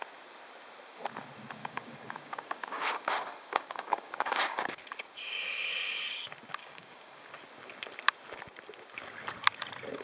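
Underwater sound through a diver's camera housing: scattered clicks, crackles and scraping against rock, with one loud hiss of a scuba regulator breath lasting about a second, five seconds in.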